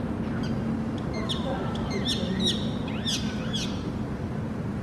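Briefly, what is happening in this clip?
Rose-ringed parakeets calling in the treetops.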